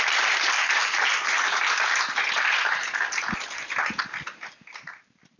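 Audience applauding, thinning out to a few last scattered claps and stopping about four and a half seconds in.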